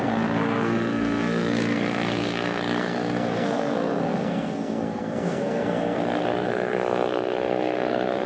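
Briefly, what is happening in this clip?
Boeing 737's twin turbofan engines at climb power just after takeoff.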